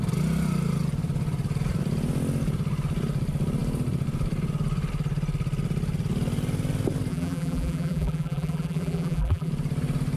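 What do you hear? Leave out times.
Small motorcycle engine running steadily under way, its revs rising and falling a little.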